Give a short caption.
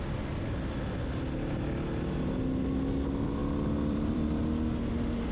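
BMW R1250GS's boxer-twin engine through an SC-Project SC1-R GT exhaust, running under way with wind rush.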